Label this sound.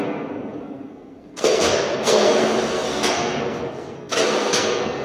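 clamp lifter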